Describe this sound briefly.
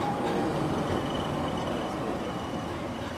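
Alstom Citadis low-floor tram passing close by on street rails.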